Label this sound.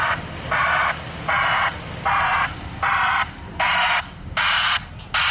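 backup alarm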